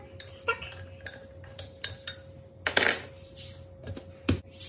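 A metal spoon clinking and knocking against a blender jug, with the plastic lid being lifted off and handled: the blender is stopped while the mango ice-cream mixture is stirred so it doesn't jam. The clicks come singly and irregularly, the loudest about three seconds in and another sharp knock near the end.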